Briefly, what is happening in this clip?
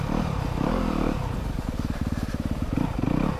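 2024 Yamaha YZ250FX's 250 cc four-stroke single-cylinder engine running under the rider's throttle at low trail speed, its revs rising and falling again and again, with a few short drops as the throttle is let off.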